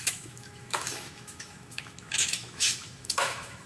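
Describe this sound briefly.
Boiled crawfish being cracked, peeled and eaten by hand: scattered sharp shell cracks and wet sucking and chewing.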